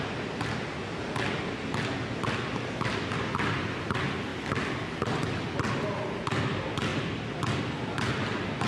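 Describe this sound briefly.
Basketball being bounced on a hardwood gym floor.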